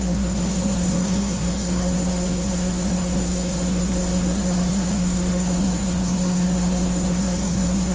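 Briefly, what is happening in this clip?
Steady electrical mains hum over a faint hiss, unchanging throughout, with no other sound.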